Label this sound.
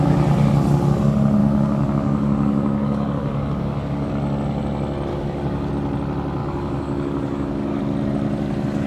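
boat engine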